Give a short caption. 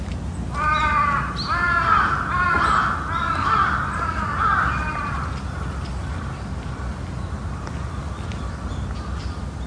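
Crow cawing.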